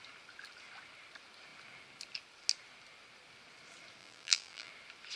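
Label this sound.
creek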